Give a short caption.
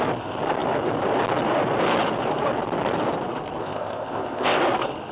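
Steady road and wind noise of a moving vehicle.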